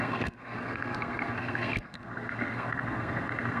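Aquarium water circulating near the surface: steady bubbling and crackling over a low pump hum, dipping briefly twice.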